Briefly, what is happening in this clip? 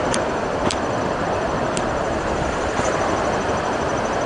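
Steady rush of the Chattahoochee River's water running over rocky shoals.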